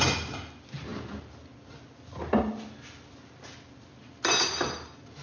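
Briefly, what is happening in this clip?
A heavy 1984 Honda Nighthawk motorcycle engine being turned around by hand on a wooden pallet: a string of clunks and knocks, several with a metallic ring, with rougher shuffling noise between them.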